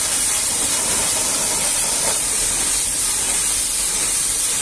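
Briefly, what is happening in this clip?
High-pressure washer jet hissing steadily as it sprays a truck cab's panels.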